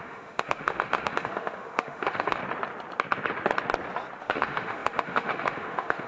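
Gunfire in an urban firefight: many sharp shots in quick, irregular succession, often overlapping in rapid bursts.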